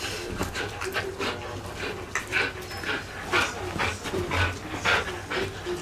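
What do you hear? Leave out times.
A border collie panting during rough play, tugging at a cushion, with irregular short scuffs and rustles of bedding and cloth throughout.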